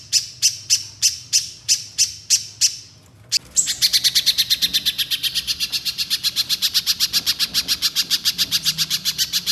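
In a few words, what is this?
spiderhunter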